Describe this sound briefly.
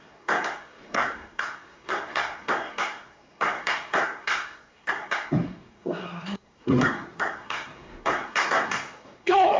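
Table tennis rally.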